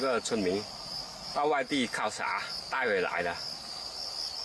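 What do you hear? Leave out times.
Steady high-pitched drone of insects in the orchard, running without a break. A man's voice speaks in short phrases over it and is the loudest sound.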